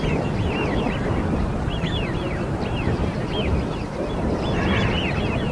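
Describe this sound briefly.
Many birds calling at once: a dense, continuous run of short high calls over a steady low rumble.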